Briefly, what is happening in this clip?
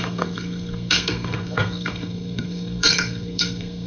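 A metal fork clinking irregularly against the sides of a glass measuring cup while stirring yeast and sugar into warm milk.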